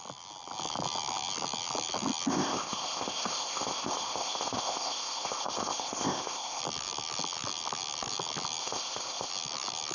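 Rain falling on a river: a steady hiss, with many irregular sharp taps of raindrops striking close to the microphone.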